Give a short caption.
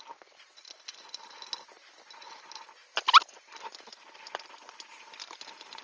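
Precision screwdriver turning small screws out of the metal base of a Blue Yeti microphone: faint scratchy ticking and scraping, with a few sharper clicks as the small screws are put down on a wooden table.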